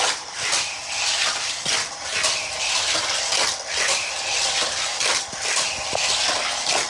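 Plastic Hot Wheels track pieces and small die-cast toy cars clicking and clattering as they are handled and set up on the floor, with irregular light knocks two or three times a second.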